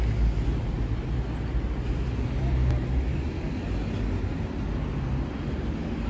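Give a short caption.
Outdoor street ambience: road traffic passing.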